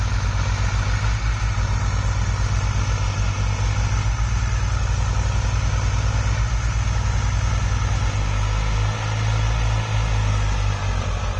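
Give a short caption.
Diesel engines of a Solis tractor and a JCB backhoe loader running hard under heavy load, moving a trailer piled high with sugarcane.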